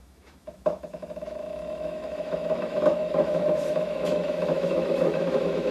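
Senseo Latte Duo coffee pad machine starting up: a click about half a second in, then a steady hum that grows louder as the machine heats up.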